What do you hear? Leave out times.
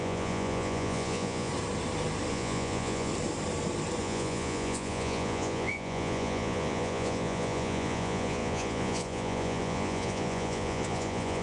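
Cat C15 diesel engine of a CAT 374 crawler excavator running steadily.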